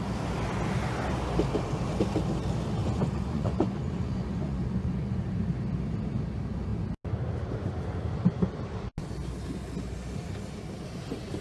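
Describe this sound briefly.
Hankai Tramway streetcars running along street track, heard in several short clips joined with abrupt cuts: a steady rumble of wheels on rails and running gear.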